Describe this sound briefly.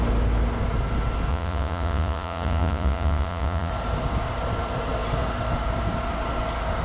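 Heavy rotator tow truck's diesel engine running steadily at work.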